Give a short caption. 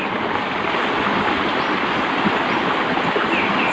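Steady rushing outdoor background noise with a few faint, short high chirps.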